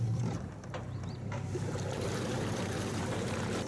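Bass boat's outboard motor running steadily, a low hum under a steady rush of water and wind noise.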